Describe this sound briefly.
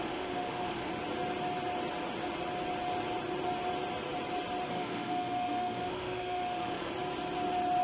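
PE315 polyethylene pipe extrusion line running: a steady machine whir with several constant whining tones over a hiss.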